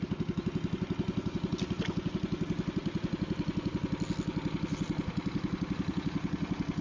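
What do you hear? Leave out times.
A small engine running steadily at an even speed, with a fast, regular putter.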